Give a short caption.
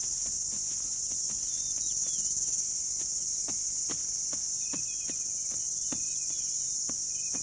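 Steady, high-pitched chorus of insects trilling.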